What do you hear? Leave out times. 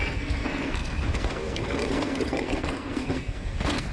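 Commencal Meta mountain bike rolling fast downhill over rock slab and loose dirt: a steady rumble of tyres on the trail, broken by many short clicks and knocks as the bike rattles over bumps.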